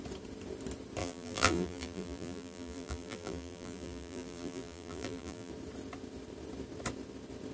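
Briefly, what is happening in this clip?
Scattered light clicks and taps of a laptop's USB/headphone daughter board and small parts being handled and pressed into place in the opened chassis, with a few sharper clicks.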